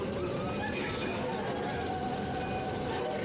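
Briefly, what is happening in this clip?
Simulated Space Shuttle launch in a motion-simulator ride: a steady, loud, deep rumble of main engines and solid rocket boosters played into the cabin, with indistinct voices under it.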